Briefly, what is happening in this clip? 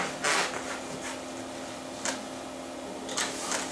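Macintosh Plus with its hard disk.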